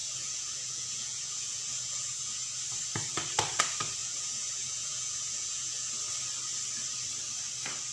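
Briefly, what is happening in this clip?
A few scattered light taps and knocks of hands pressing oiled dough rounds flat and setting them down on a granite countertop.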